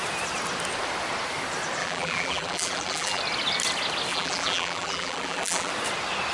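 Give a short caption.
Outdoor ambience: a steady background hiss with faint bird chirps and a handful of short, sharp ticks spread through it.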